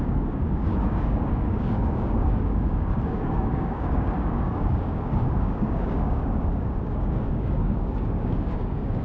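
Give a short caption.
Steady city street noise, mostly vehicle traffic passing, with a constant low rumble.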